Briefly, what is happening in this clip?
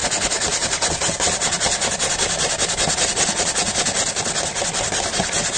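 Sandpaper rubbed in rapid strokes against the cut rim of a glass bottle.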